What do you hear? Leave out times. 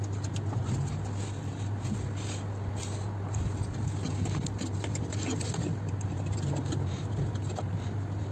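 Scattered metallic clinks and knocks of hand tools and fittings being worked on the turbocharger.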